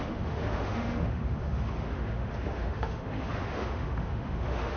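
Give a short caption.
Wading footsteps splashing through shin-deep water inside a concrete box culvert.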